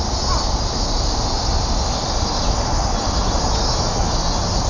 Sendagaya, Shibuya-ku, Tōkyō-to, Япония - Shinjuku Gyoen National Garden
Walk along the French fleet
Shibuya-ku, Tōkyō-to, Japan, 28 July 2016